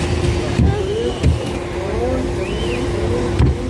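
Soccer ball being kicked on artificial turf: a few sharp thuds, the loudest about a second in and again about three and a half seconds in, over a steady hum and faint voices.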